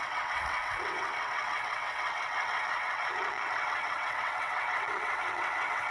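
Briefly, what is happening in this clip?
Model train running slowly along the layout track: a steady running noise from its motor and wheels.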